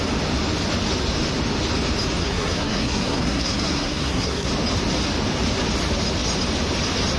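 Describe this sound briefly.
Double-rake goods train of loaded open wagons rolling past at steady speed: a continuous rumble and rattle of wagon wheels on the rails, even throughout.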